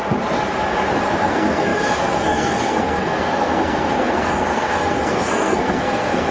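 A Berlin U-Bahn GI "Gisela" train running into the platform, with a loud rumble of wheels on rail and the high-pitched whine of its traction motors, which begins to drop near the end as it brakes.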